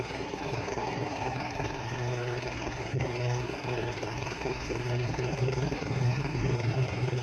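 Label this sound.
motor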